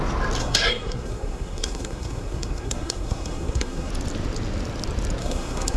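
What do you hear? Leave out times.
Charcoal and wood fire burning in a metal brazier, crackling with many small sharp pops over a steady low rumble.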